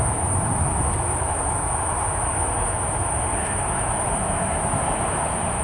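Boeing 777-200 on final approach, its twin jet engines giving a steady low rumble and rushing roar as it closes in, with a constant thin high-pitched tone above it.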